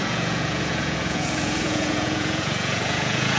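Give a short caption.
Small Honda Today step-through scooter engine running at low speed with a steady drone. It swells slightly a few times as the throttle is opened.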